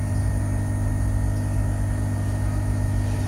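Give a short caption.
Steady low electrical hum from bench equipment.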